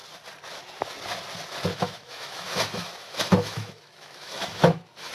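Thin plastic carrier bag rustling and crinkling as hands pull it open, with several sharper crackles.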